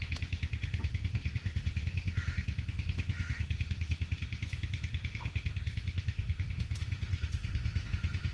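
An engine running steadily with a rapid, even beat.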